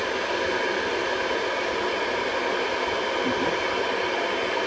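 Small battery-powered vacuum suction motor running at full speed, a steady airy rush with a faint steady whine, drawing air in through its nozzle.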